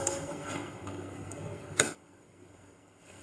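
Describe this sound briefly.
Metal spoon stirring and tossing chicken pieces and winter melon cubes in an aluminium pot, with irregular clinks and knocks against the pot.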